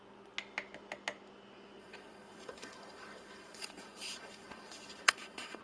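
A few light clicks and taps of a spoon against a ceramic plate as hot blueberry jam is dabbed onto a freezer-chilled test plate, then one sharp click a little after five seconds in, over a faint steady hum.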